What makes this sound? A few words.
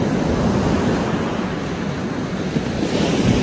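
ocean waves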